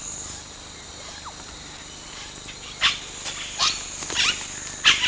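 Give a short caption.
Yellow-rumped cacique calling at its nest colony.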